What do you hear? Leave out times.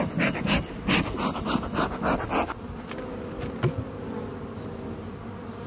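Honey bees buzzing around open-fronted hive boxes, a faint steady hum.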